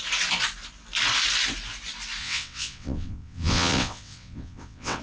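Plastic cup scooping and scraping flour in a stainless steel bowl: several short gritty rustles, with a louder scrape and thud about two-thirds of the way through.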